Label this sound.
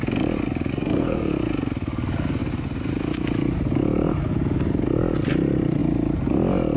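dirt bike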